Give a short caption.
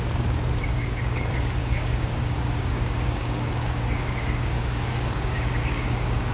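Eastern gray squirrel making soft, rapid rattling calls, like lightly shaken maracas, in short runs with pauses between, over a steady low hum.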